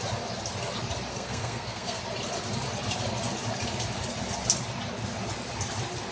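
Aquaponics system running: a steady low pump hum under a continuous wash of trickling, splashing water, with scattered small drip-like ticks.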